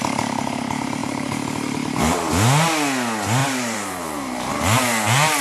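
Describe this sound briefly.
Two-stroke chainsaw running at a steady speed for most of the time.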